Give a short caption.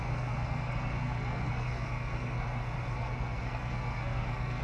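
Emergency vehicles' engines idling with a steady low hum.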